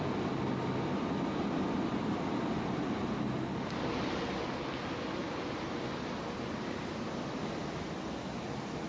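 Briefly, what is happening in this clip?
Steady rushing wind over an open-air rooftop deck high above the city, with a faint steady hum underneath.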